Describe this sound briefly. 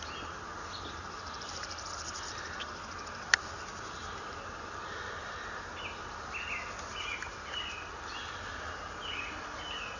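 Songbirds singing in short, repeated chirping phrases over a steady buzz of insects.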